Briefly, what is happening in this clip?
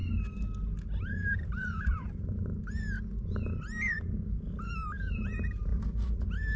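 Several young kittens mewing.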